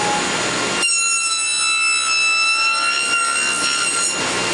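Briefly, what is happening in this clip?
Table saw running and cutting box-joint finger slots in wood boards held in a sled jig, with a steady high blade whine through the cuts.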